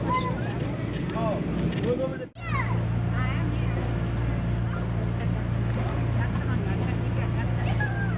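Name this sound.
blower fan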